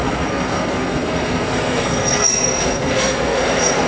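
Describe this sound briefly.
Diesel-electric locomotive 42103's engine running steadily as the locomotive moves slowly past at close range, with a couple of brief high squeaks.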